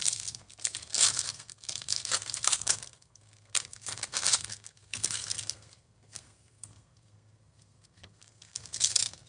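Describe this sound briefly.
Trading-card pack wrappers being torn open and crinkled, in irregular bursts of rustling with short pauses between.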